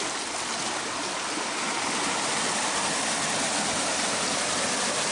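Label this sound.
ocean surf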